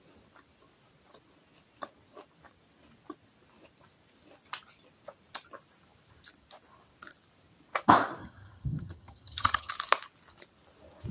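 Close-up mouth sounds of biting into and chewing a crusty chicken and lettuce baguette: small scattered clicks at first, then a loud crackle of crust about two-thirds of the way through, followed by chewing.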